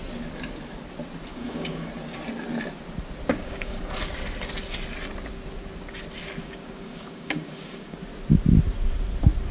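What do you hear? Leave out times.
Wooden spoon stirring and scraping cream sauce in a stainless-steel skillet, with small clicks and taps of the spoon against the pan.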